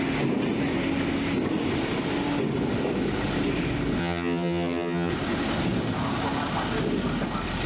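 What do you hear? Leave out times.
Diesel light trucks driving slowly past at close range in a queue, engines running with a steady rumble, and scattered knocks as the wheels roll over the ramp.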